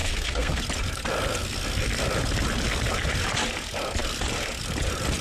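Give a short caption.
Mountain bike riding down a rough, slippery dirt trail: the tyres rumble over dirt and roots while the bike clatters and rattles with many small knocks over the bumps.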